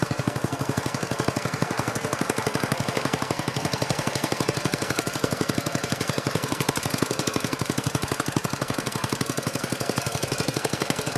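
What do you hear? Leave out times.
Gravely garden tractor engine running steadily at close range, a rapid, even exhaust beat.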